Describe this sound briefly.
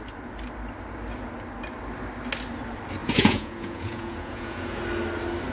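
A small knife cutting pieces off a cucumber held in the hand, each cut a short crisp click as the pieces drop onto the salad plate.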